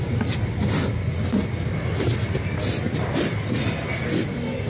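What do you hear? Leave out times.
Hands pressing and patting crumbly potting soil, giving frequent small crackles and scrapes over a steady background hum.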